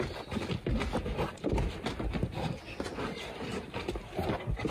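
A Great Dane and a Saint Bernard play-wrestling: irregular scuffling and thumping of paws and bodies on mats and artificial turf, with one louder thump about one and a half seconds in.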